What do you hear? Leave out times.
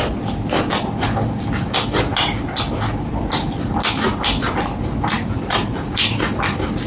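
Close-up chewing of fish curry and rice, with many irregular mouth clicks and smacks.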